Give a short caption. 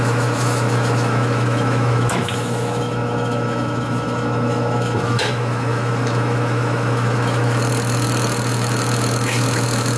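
Metal lathe running with a steady motor and spindle hum while the tool bit cuts a plastic spacer.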